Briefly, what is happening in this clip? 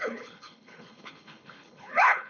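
Dog play barking.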